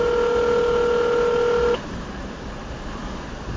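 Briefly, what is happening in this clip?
Phone on speaker playing a North American ringback tone.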